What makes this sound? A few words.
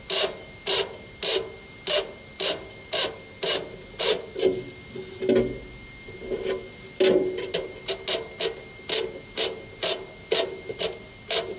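MIG welder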